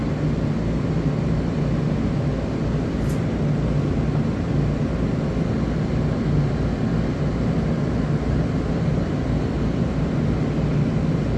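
Steady low background hum of the room with no distinct event: a constant drone with a faint even hiss, the needle work itself making no audible sound.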